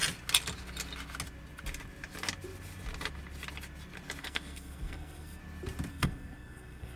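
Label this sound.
parts handling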